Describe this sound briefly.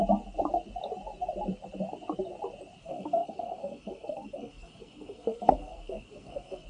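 Scuba diver breathing through a regulator, heard underwater.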